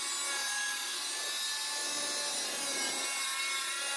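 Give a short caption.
Angle grinder with a cutting disc running steadily while cutting around the shell of an RO water storage pressure tank: a continuous high motor whine over a harsh grinding hiss.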